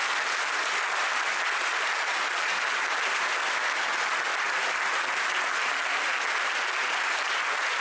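Audience applauding, loud and steady, with many hands clapping at once.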